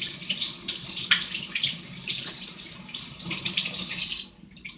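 Kitchen faucet running into a stainless steel sink while hands are rinsed under the stream, with irregular splashing. The water is shut off about four and a half seconds in.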